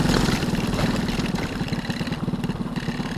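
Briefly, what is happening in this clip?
Racing kart engine dropping from racing speed to a pulsing idle as the kart pulls off the track.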